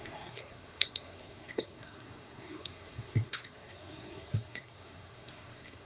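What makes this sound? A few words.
hand mixing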